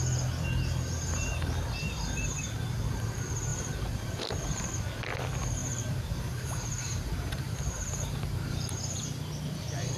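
An insect calling in short high trills repeated about once a second over a low steady hum. About four seconds in comes a sharp snap, the loudest sound, and a second sharp knock just under a second later, as a crankbait is cast from a baitcasting rod and lands in the water.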